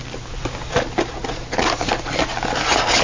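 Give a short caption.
Trading-card boxes and foil card packs being handled: irregular crinkling and tearing of wrappers and cardboard, with scattered sharp clicks and knocks as the packs are pulled from the boxes.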